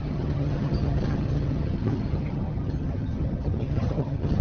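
Cabin noise inside a moving Scania OmniCity single-deck bus: a steady low rumble from the engine and running gear, with scattered clicks and rattles from the interior fittings.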